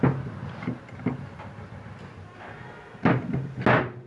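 Metal clunks of forklift transmission parts being handled: a splined shaft and gears knocking against a clutch drum and the metal workbench. Four sharp knocks, the last two about half a second apart near the end and loudest.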